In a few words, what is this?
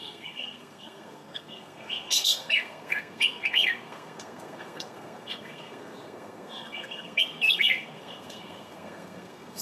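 bulbul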